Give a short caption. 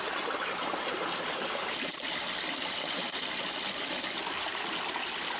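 Steady sound of running water, like a small stream, with scattered small clicks and taps over it.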